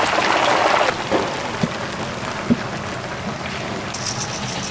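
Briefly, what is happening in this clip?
Chicken deep-frying in hot oil in a cast-iron gamasot cauldron: a steady dense sizzle.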